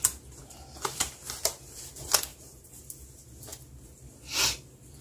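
Sheets of paper rustling and being shuffled by hand, with a few light clicks and one louder rustle about four and a half seconds in.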